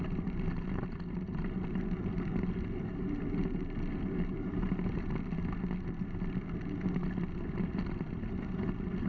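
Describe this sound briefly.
Steady, loud rumble of a mountain bike rolling along a gravel towpath, picked up by a GoPro on the ride: tyre noise on the gravel mixed with wind on the camera's microphone.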